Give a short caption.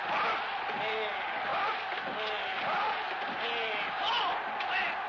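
A rowing coxswain shouting repeated calls through a megaphone to drive his crew's stroke, over a steady haze of background noise.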